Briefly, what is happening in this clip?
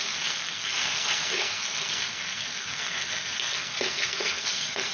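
Mee goreng noodles sizzling in a hot wok just after a splash of water, with a metal spatula repeatedly scraping and knocking against the wok as the noodles are tossed.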